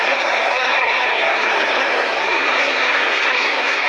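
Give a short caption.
Airbus A330-900neo's Rolls-Royce Trent 7000 turbofans running at approach power as the airliner passes low on final approach: steady jet noise with a high whine.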